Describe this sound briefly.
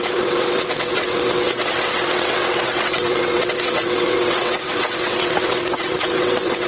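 Wooden stakes clattering and knocking against each other as they are handled and stacked, many quick wooden clicks over the steady hum of a machine running.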